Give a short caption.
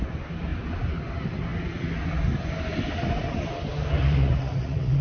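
City street traffic: a steady low rumble.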